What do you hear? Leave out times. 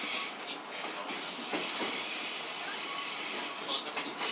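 Running noise of a 227-series electric train heard from behind the driver's cab: wheels knocking irregularly over rail joints and points.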